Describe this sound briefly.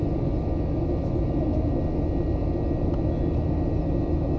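Steady cabin drone of a Boeing 737-900 climbing after takeoff: its CFM56-7B turbofan engines and the rushing airflow, heard from inside the cabin, with a few faint steady tones above the low roar.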